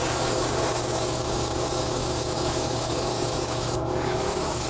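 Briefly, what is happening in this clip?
Top-loading airbrush spraying black paint: a steady hiss of air and paint over a low steady hum.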